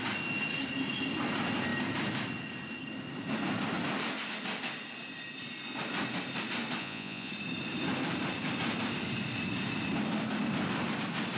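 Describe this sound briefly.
CSX double-stack intermodal train's cars rolling past: a steady rumble and clatter of steel wheels on the rails.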